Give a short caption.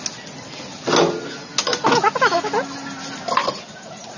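Irregular metallic clicks and clinks of a T-handle socket wrench working the bolts on a Sifang power tiller's gearbox casing, undoing them to open the gearbox.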